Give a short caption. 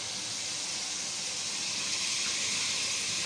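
Chicken and tomato masala sizzling in oil in a pot on the stove, a steady hiss.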